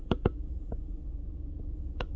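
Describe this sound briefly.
Steady low rumble of a car's interior, with scattered light clicks and taps at uneven intervals.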